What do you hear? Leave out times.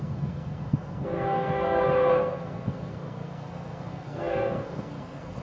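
Freight locomotive air horn sounding the grade-crossing signal, long, long, short, long, each blast a chord of several notes, as the train approaches a crossing. A steady low rumble from the approaching train runs beneath.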